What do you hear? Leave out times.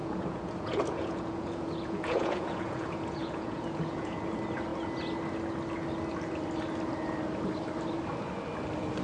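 Scale model buoy tender running through pool water: a steady hum from its drive over trickling, lapping water.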